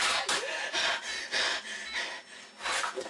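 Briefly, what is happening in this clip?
A boy's agitated, heavy breathing and snorting mixed with keyboard clatter, in irregular short bursts.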